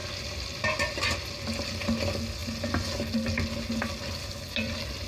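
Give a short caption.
Cut brinjal (eggplant) frying in an onion-tomato base in a cast-iron pan while being stirred with a spoon: a steady sizzle with knocks and scrapes of the spoon against the pan.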